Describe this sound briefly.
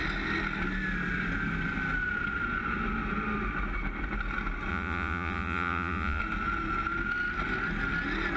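Dirt-track race car engine heard from inside the cockpit at race pace, loud and unbroken. Its pitch rises and falls in long sweeps several times, revving up down the straights and easing off into the turns.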